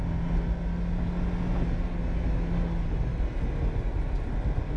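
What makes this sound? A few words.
car engine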